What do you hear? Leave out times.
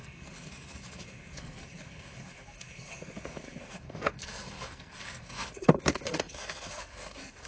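Intermittent clicks and knocks in a few short clusters, over a faint steady background.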